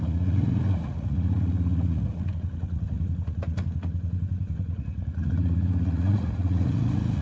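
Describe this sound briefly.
ATV engine running and revving up and down as the quad churns through a flooded, ice-choked puddle, with occasional knocks and scrapes of broken ice against the machine.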